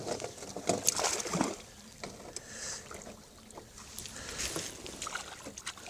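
Water splashing and sloshing at the side of a small boat as a hand and a mesh keepnet are worked in the water to put a caught fish into the net: irregular splashes, the loudest about half a second in.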